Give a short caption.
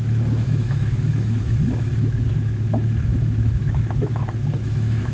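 A boat's engine running steadily at low revs, a constant low hum, with faint scattered clicks and a few short high chirps over it.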